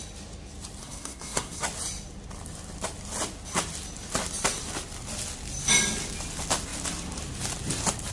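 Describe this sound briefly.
Scissors cutting through a parcel's black plastic wrapping and packing tape.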